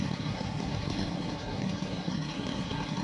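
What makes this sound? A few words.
chainsaw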